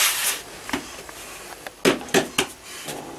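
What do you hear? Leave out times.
Hands kneading bread dough on a floured wooden board.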